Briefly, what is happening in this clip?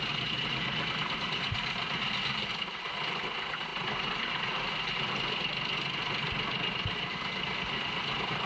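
JENZ HEM 593-R truck-mounted drum chipper running steadily under load as it chips poplar trunks fed in by its crane, with a few sharp knocks along the way.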